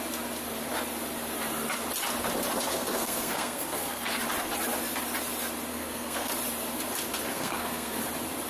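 JCB backhoe loader's diesel engine running steadily, with scattered knocks and a stretch of clatter about two seconds in as it works.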